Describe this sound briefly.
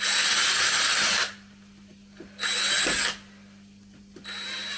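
Electric drill boring pilot holes, a bit slightly smaller than the screw, into a wooden window frame. It runs in several bursts, its whine rising as it spins up and falling as it stops, with sharp knocks between bursts.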